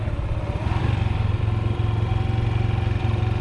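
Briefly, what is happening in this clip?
Motorcycle engine running at a steady, low hum while the bike rolls slowly down a narrow lane, heard from a camera mounted on the bike.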